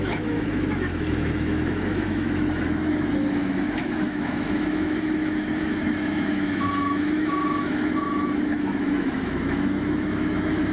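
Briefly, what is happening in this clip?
Diesel engine of a light dump truck loaded with soil, running as it moves over the dirt, with a steady hum and engine notes that shift up and down.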